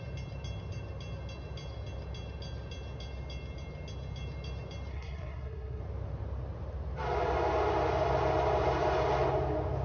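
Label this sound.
train horn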